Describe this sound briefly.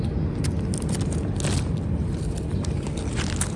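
Light crunching and sharp clicks of loose gravel stones shifting as a cat moves about on them, over a steady low hum.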